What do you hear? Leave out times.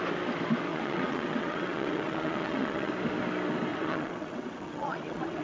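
Motorboat engine idling steadily.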